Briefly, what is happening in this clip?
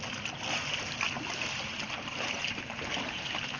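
Feet in flip-flops wading through ankle-deep floodwater on pavement: a steady wash of moving water with many small splashes.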